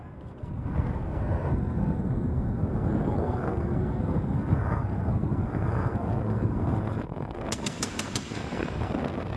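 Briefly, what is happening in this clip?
Helicopter rotor and engine noise at a distance.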